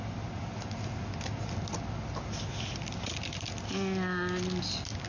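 Scissors snipping through a plastic poly mailer bag, with plastic crinkling and scattered sharp clicks of the blades. About four seconds in, a short steady hum with one held pitch stands out above the cutting.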